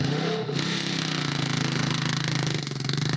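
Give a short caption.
Small motorcycle engine, heavily loaded with sacks of corn, running hard under load as it climbs a steep field slope.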